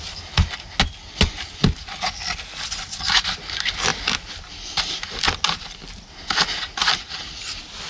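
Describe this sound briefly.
Hand work on a bushcraft shelter: repeated sharp cracks and knocks over a rustling of dry brush.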